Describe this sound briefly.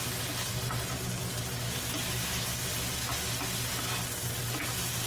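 Tomatoes, scallions and scrambled egg sizzling in a nonstick frying pan as they are stir-fried with a wooden spatula. Scattered light clicks and scrapes of the spatula against the pan sound over the steady sizzle, with a steady low hum underneath.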